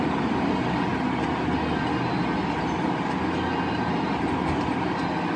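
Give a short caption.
Metal shaping machine running, its cutting tool working the tooth gaps of a large steel gear.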